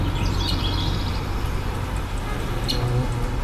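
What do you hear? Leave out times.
Old bus running with a steady low engine rumble heard from inside the passenger cabin, with a few light rattles.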